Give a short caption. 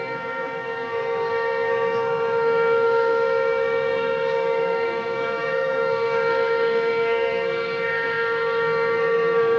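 Several outdoor warning sirens sounding together in a test, a mix of Federal Signal 2001-SRNB and ACA Screamer and Banshee 115 units.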